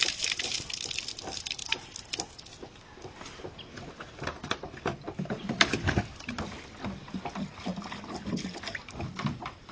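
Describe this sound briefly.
Rice being washed by hand in a metal pan: water sloshing and splashing, grains rubbed against the metal, with light taps and clicks throughout.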